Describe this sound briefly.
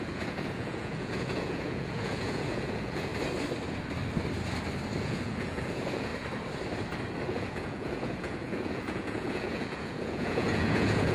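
Double-stack intermodal train's well cars rolling past on steel wheels and rail.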